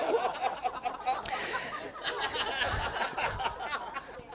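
Audience of guests laughing and chuckling quietly, with scattered voices that die down toward the end.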